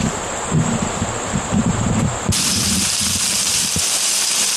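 A steady high insect trill in the woods, then about halfway through a cut to smash burger patties sizzling on a Blackstone flat-top griddle: a loud, steady, even hiss.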